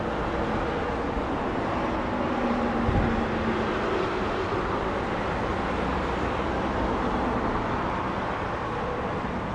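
Steady road traffic noise from a busy multi-lane street, the hiss of passing cars swelling gently in the middle and easing off near the end.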